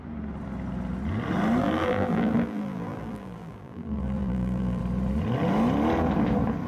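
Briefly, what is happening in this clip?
2019 Lamborghini Urus's twin-turbo 4.0-litre V8 revved at standstill through its quad exhaust in Corsa mode.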